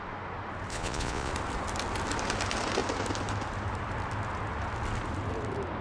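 A flock of pigeons taking off, their wings flapping in a rapid clatter from about half a second in until about five and a half seconds in. A pigeon coos faintly near the end, over a steady low rumble.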